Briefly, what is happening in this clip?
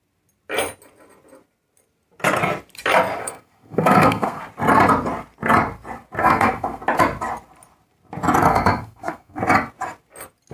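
Large tailoring shears cutting through layered blouse cloth and lining on a wooden table: runs of quick, crisp cuts.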